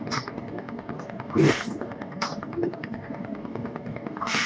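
Breath and air sounds of a man on a ventilator, pausing between phrases: a short airy puff about one and a half seconds in, a smaller one a moment later, and a longer hiss near the end. Under them, a faint steady hum and a fast, faint ticking.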